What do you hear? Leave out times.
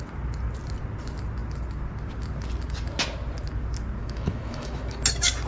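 Steel crucible tongs clinking against a hot crucible of molten copper as it is lifted from the melting furnace and gripped for pouring.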